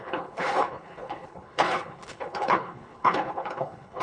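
A hand tool tightening the bolts of a 3 mm aluminium panel in a ute tub: faint, irregular clicks and scrapes of metal tool on bolt and panel.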